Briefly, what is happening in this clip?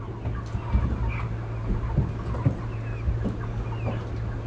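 Meat chickens clucking in plastic transport crates, many short calls scattered throughout over a steady low hum.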